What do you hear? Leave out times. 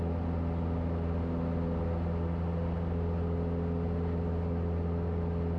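Steady drone of a Cessna airplane's engine heard inside the cabin, loud and unchanging, with a few held tones running through it.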